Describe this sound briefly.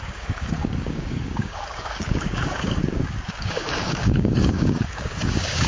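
Wind buffeting the microphone, with small sea waves lapping and splashing in shallow water.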